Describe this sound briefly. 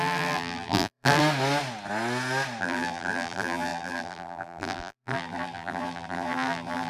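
Aprilia SR scooter engine revving up and down over and over, its pitch rising and falling in quick swings as the throttle is worked to hold a wheelie.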